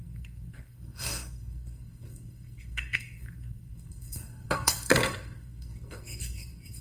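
Short puffs of air from a rubber bulb air blower squeezed over wet alcohol ink on a polymer clay slab: one puff about a second in, then two in quick succession about four and a half seconds in. A faint steady hum lies underneath.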